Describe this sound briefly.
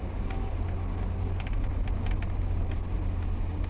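Car engine and tyre noise while driving on a road, a steady low drone.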